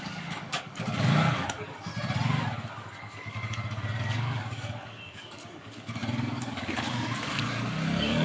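TVS Apache RTR 160 single-cylinder motorcycle engine, freshly fitted with a new full clutch plate set, revved twice, then pulling away and riding off with the engine note rising near the end.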